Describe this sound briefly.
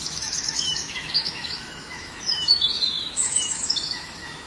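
Small garden songbirds calling and singing, a busy run of short, high chirps and trills that come and go all through, over a faint low background hum.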